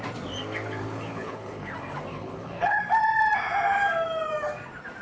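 A rooster crows once, a loud call of about two seconds starting near the middle that falls in pitch at its end, over the steady clucking of a crowded pen of chickens.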